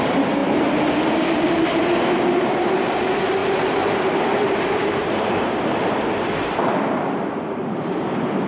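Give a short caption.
Metro train running and accelerating, with a loud rumble and a motor whine that rises slowly in pitch.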